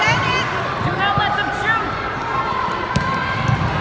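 Shouts from players, coaches and spectators across a youth indoor soccer game, with one sharp thump of the ball being kicked a little after three seconds.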